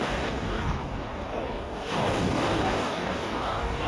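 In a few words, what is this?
ocean waves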